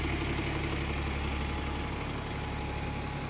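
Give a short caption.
A modern single-deck service bus's engine running steadily as the bus pulls away around a bend.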